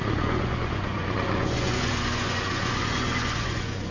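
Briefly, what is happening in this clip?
Air-cooled VMZ tractor diesel engine running steadily after a rebuild.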